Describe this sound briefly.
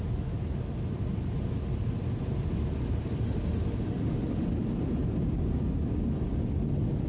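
Automatic car wash dryer blowers running, a steady, loud rush of air heard from inside a cargo van.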